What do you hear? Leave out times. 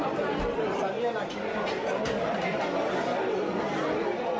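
Crowded restaurant dining room full of overlapping conversation from many diners and staff, a steady hubbub of chatter.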